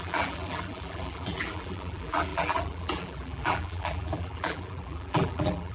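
Metal cooking utensil knocking and scraping against a frying pan while mushrooms are stirred in it, in about a dozen irregular clinks.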